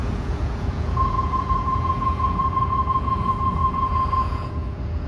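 Sydney Trains Waratah door-closing warning: a rapid high beeping for about three seconds over the idling train's hum. Then the train begins to pull away.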